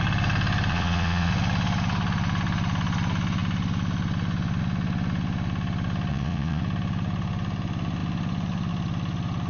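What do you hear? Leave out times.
Yanmar two-wheel hand tractor's single-cylinder diesel engine running steadily under load as it plows a flooded rice paddy.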